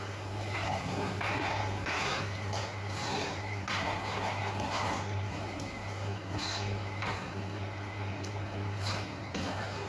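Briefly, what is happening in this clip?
A metal utensil stirring in a stone-coated cooking pot, clinking and scraping against it, with irregular knocks.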